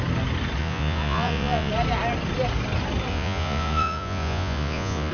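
Street traffic: a bus and other vehicles driving past close by, their engines making a steady low rumble.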